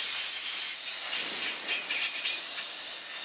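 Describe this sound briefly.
Double-stack intermodal train's well cars rolling past on a curve, steel wheels squealing against the rail with a few clacks.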